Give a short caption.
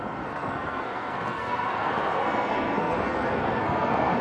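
Steady rushing noise of ocean surf breaking on the beach.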